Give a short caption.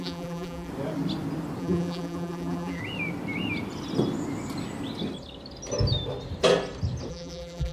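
Songbirds chirping and warbling over a steady low outdoor rumble.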